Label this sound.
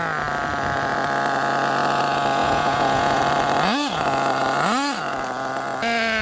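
nitro engine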